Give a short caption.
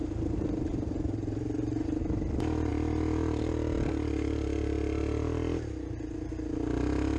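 Kawasaki Bayou 185 ATV's single-cylinder four-stroke engine running under throttle while riding, steady for most of the time.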